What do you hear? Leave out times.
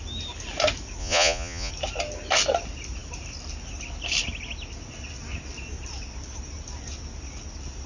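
Hand jab planter (matraca) sowing corn, its metal jaws clacking as it is jabbed into the soil and opened.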